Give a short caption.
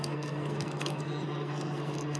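Clear plastic binder sleeves rustling and crinkling as photocards are handled and slid into the pockets, with scattered light clicks and taps. A steady low hum runs underneath.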